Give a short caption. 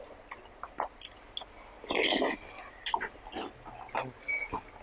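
A person eating mohinga, Burmese fish noodle soup with fried fritters, from a spoon: chewing and small mouth clicks.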